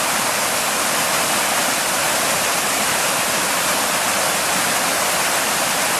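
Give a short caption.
Creek water rushing over a low rock ledge in a small cascade, a steady, unbroken rush of white water.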